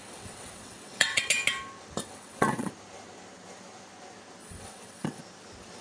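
Clinks and knocks on a stainless steel mixing bowl as sliced beef is handled in it: a quick cluster of clinks with a short metallic ring about a second in, a duller knock about two and a half seconds in, and a few lighter taps later.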